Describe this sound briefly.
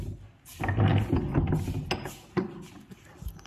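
A hand scraping and rubbing along an old, weathered wooden ceiling beam.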